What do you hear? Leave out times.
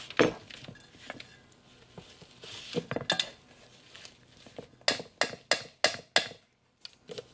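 Boiled potatoes being mashed in a stainless steel bowl: a plastic potato masher.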